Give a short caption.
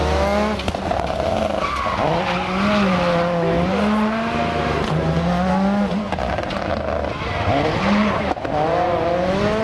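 Peugeot 206 WRC rally car's turbocharged four-cylinder engine being driven hard.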